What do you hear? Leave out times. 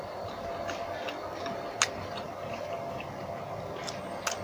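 A person chewing a mouthful of fried samosa (singada) with the mouth closed, giving a few soft crunchy clicks.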